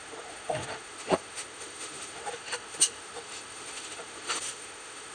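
Scattered metal clinks and knocks of hand tools and metal engine parts being handled during diesel engine reassembly, with one sharper knock about one and a half seconds in.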